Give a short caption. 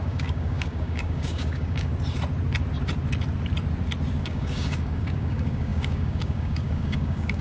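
Two boys eating cooked fish with their fingers: many short clicks and smacks of chewing and of picking flesh from the bones, over a steady low rumble.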